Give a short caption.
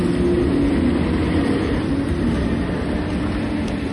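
A steady low rumble like a running engine or traffic.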